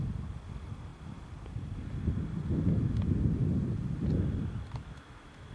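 Wind buffeting the camcorder microphone: a low, gusty rumble that swells about halfway through and eases near the end.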